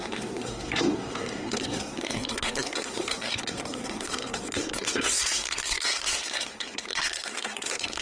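Shiny plastic trading-card pack wrapper crinkling and tearing as it is handled and opened by hand. There are scattered small crackles and clicks, then two longer spells of crinkling about halfway through and near the end.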